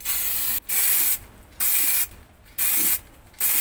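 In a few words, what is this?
spray paint can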